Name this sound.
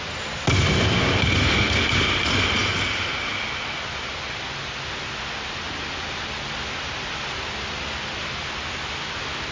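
barbell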